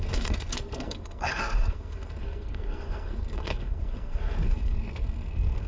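Mountain bike ridden over a rough, root- and rock-strewn trail: irregular sharp knocks and rattles from the bike over a steady low rumble on the microphone, with a brief hiss about a second in.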